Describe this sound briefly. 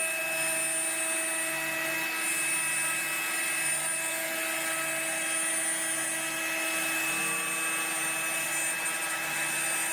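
CNC router's spindle motor running at speed with a steady, high machine whine while it mills a wooden sheet, a dust-extraction vacuum drawing through its hose.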